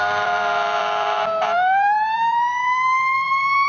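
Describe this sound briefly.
Fire truck siren winding down.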